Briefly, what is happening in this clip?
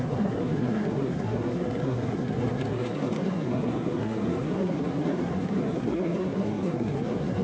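Embraer 190's twin turbofan engines at takeoff thrust, heard inside the cabin over the wing, with the rumble of the takeoff roll as the jet accelerates down the runway. The noise is loud and steady.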